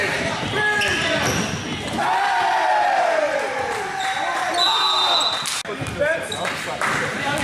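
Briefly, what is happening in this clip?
Live basketball play on a hardwood gym floor: the ball bouncing as it is dribbled, sneakers squeaking in short sliding chirps, and players' voices calling out, all in the echo of a large hall.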